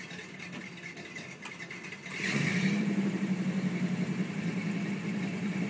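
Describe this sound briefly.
Pontiac 455 cubic-inch V8 idling with a steady rumble.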